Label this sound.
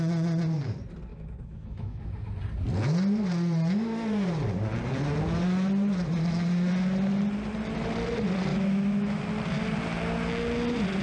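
car engine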